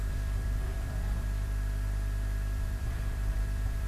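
Steady electrical hum with a faint hiss in the recording, with no speech.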